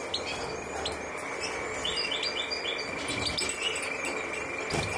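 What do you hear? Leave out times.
European goldfinches chirping: many short, high chirps scattered throughout.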